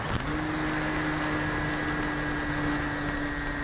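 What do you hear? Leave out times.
Onboard sound of a model airplane in flight: wind rushing past the camera under a high motor-and-propeller whine that rises and falls with the throttle.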